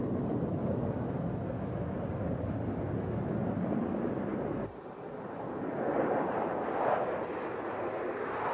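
Jet aircraft engine noise: a steady low rumble that cuts off suddenly about halfway through, followed by a higher, louder rushing jet noise that builds in swells.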